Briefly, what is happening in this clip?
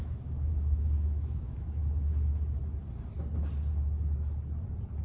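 Steady low rumble of room noise, with a few faint rustles of cloth as a white linen cover is lifted and folded back from a communion table.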